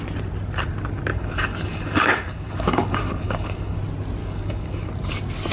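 Stiff card packaging and postcards being opened and handled: paper rustling and sliding with scattered taps, the sharpest about two seconds in.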